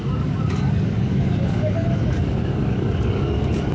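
A steady low rumble of a motor vehicle engine, with voices in the background.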